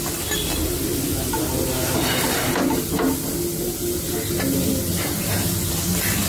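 Hot oil sizzling as fried banana balls are lifted out with a slotted metal skimmer, with a few clinks and scrapes of utensils against the pan and dish, the loudest just under three seconds in.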